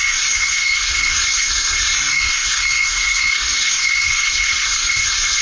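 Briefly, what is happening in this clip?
Steady engine and propeller noise inside a light aircraft's cabin in flight, with a constant high whine over the drone.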